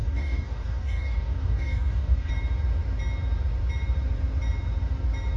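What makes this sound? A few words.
train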